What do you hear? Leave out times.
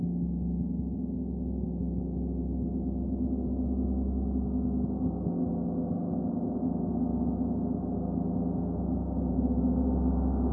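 36-inch Metatron gong played in a continuous soft roll with a fleece-headed Olli Hess moveline mallet on a flexible shaft. The sound swells slowly.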